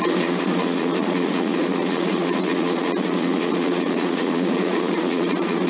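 Steady background noise, like distant machinery or traffic, running evenly throughout, with a single sharp click just before the end.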